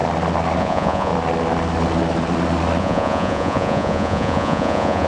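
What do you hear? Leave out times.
NH90 helicopter hovering: the steady beat of its main and tail rotors over the whine of its twin turbines, holding a hover while carrying a vehicle slung underneath on a cable.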